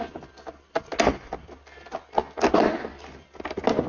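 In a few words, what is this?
plastic cabinet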